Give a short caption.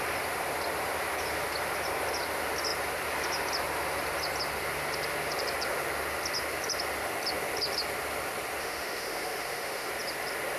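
Siemens Desiro VT642 diesel multiple unit idling with a steady low engine hum.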